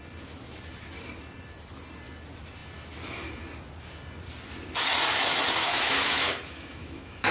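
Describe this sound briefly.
Aerosol dry shampoo spraying in three hissing bursts: a short one.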